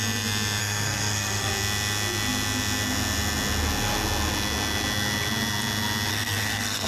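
Cartridge tattoo machine running with a steady electric hum as the needle works ink into skin, cutting off near the end.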